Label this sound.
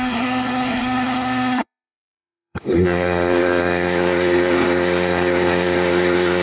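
ship horn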